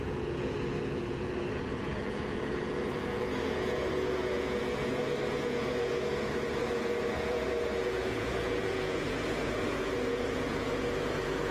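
Engine of an aircraft cargo loader running steadily: a loud, continuous drone with several held hums that shift slightly in pitch.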